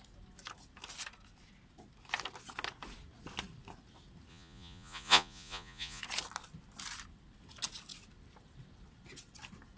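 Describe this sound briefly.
Rustling and crinkling of a CD's plastic inner sleeve, a cardboard mini-LP jacket and a paper booklet being handled, with scattered light taps and a few sharper clicks.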